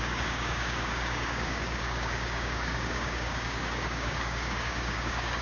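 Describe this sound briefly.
Muddy floodwater rushing and churning through a freshly cut earthen drainage channel dug to let the flood out, a steady, unbroken rush.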